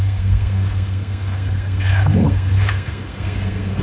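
A steady low-pitched hum, with a short louder sound about two seconds in.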